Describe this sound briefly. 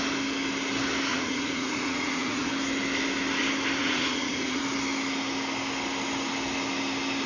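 Hand-held hair dryer blowing steadily, a rush of air with a constant motor hum.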